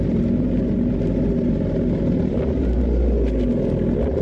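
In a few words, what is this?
motorcycle engine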